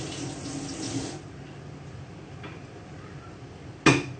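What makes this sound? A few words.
water tap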